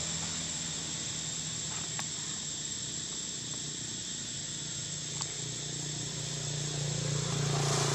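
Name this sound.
motor vehicle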